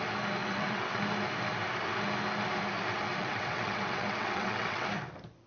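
Bosch VitaStyle Mixx2Go personal blender running steadily at full speed, blending a thick honey, oil and spice marinade, then switching off and running down about five seconds in.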